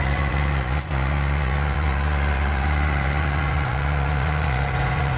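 Fishing boat's engine running steadily at a constant speed, with a brief dip about a second in.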